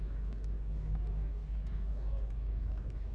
head of an island, arcades, Mitte, Berlin, Germany - walking, clogs
river traffic and another light turn of S-bahn train tracks ... seems only curves in the city are train and river curves ... rain starts
Sonopoetic paths Berlin
4 September 2015, ~16:00